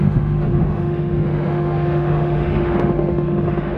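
Westland WAH-64D Apache AH1 attack helicopter flying overhead: the fast, steady chop of its four-blade main rotor over a steady engine hum.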